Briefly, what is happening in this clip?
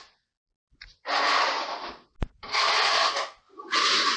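Hand trowel scraping across a plywood subfloor, spreading vinyl flooring adhesive.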